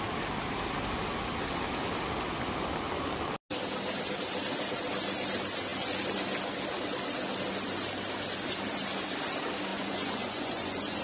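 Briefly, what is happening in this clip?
Floodwater rushing across a road in a fast, broad torrent: a steady, even rush of water.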